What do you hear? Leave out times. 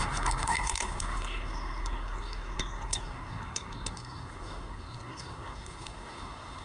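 Small metallic clicks and ticks of hands and tools working at the valve adjuster of a YX140 pitbike engine head while the valve clearance is checked.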